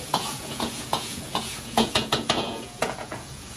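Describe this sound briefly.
Stir-frying in a Chinese wok.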